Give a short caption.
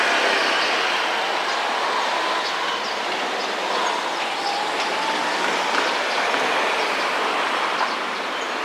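Steady outdoor traffic noise from cars passing on a road beside the railway, swelling and fading gently, with no train passing.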